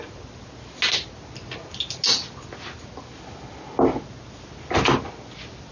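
A handful of short clicks and knocks from makeup tubes and their caps being handled: lip gloss wands pulled out and put back, a tube set down and another picked up and opened. The loudest comes a little over two seconds in.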